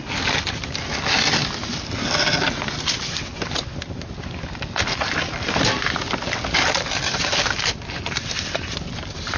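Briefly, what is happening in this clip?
Plastic wrapping crinkling and rustling as a shrink-wrapped bundle of compressed sawdust firewood logs is handled and opened, with light knocks and taps throughout.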